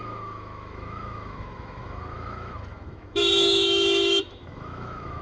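Motorcycle engine running at low speed, with one loud horn honk lasting about a second, halfway through.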